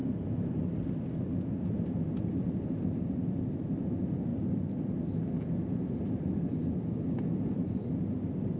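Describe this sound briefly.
Steady cabin noise inside an Airbus A320 climbing out after take-off: the engines and rushing airflow make a deep, even rumble that does not change.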